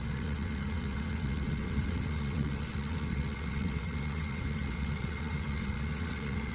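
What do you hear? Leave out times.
Volvo crawler excavator's diesel engine running steadily as the machine works, with a thin steady whine above the low engine hum.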